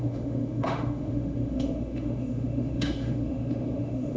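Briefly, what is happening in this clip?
Scattered sharp clicks and light ticks of a flat screwdriver prying at a plastic wiring connector clip on an alternator.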